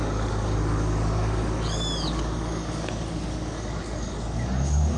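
Town street traffic: car engines running and passing, with one engine note climbing as a car pulls away near the end. About two seconds in there is one short high-pitched sound that rises and falls.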